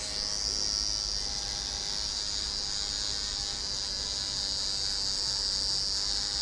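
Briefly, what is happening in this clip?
Electric hair trimmer running with a steady high-pitched buzz as it marks a line into short hair, its pitch wavering briefly a couple of times.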